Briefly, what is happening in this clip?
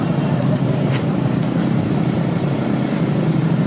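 Steady road traffic: motorbikes and motorbike-drawn tuk-tuks running past with a constant low engine hum.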